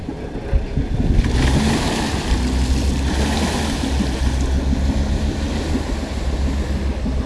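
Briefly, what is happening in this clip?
A crossover SUV's engine running with a steady low hum as it pulls a boat trailer up out of the water.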